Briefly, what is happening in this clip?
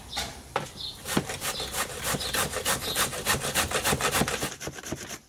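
Zucchini being grated by hand on a stainless-steel box grater: quick, even rasping strokes of the vegetable against the metal teeth.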